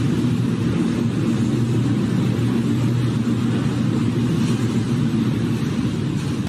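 Passenger elevator car rising up a deep shaft: a loud, steady low rumble with a hum in it from the moving cab. A short spoken word comes right at the end.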